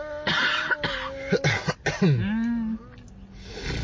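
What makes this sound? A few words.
cough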